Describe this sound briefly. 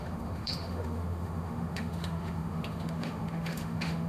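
Close-up eating sounds of loaded tortilla-chip nachos: chewing and biting, with many short crackles and crunches as fingers pick chips out of a foil-lined container. A low steady hum runs underneath.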